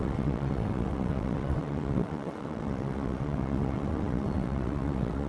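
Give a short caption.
Low droning hum of a ship's engine over a steady outdoor rumble.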